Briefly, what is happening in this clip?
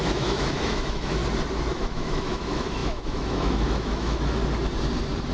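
Steady rushing noise of a Boeing 777's twin jet engines at low taxi power as the airliner rolls past, with a heavy low rumble throughout.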